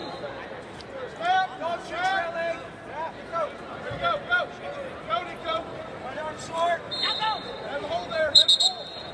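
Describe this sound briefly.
Voices of coaches and spectators shouting across a large arena during a wrestling bout, punctuated by short referee's whistle blasts.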